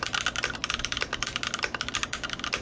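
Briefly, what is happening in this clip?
Fast, continuous typing on a Gingham through-hole mechanical keyboard fitted with lubed Gateron Yellow KS3 linear switches, an FR4 plate and Tai-hao ABS keycaps.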